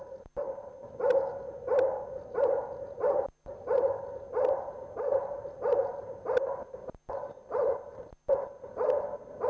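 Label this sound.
dog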